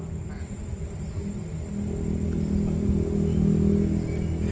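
An engine running with a steady low hum that grows louder about one and a half seconds in and then holds.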